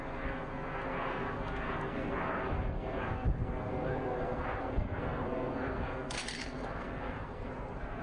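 A steady engine drone with a slightly pulsing tone runs throughout. Near the end come two short, sharp cracks about two seconds apart.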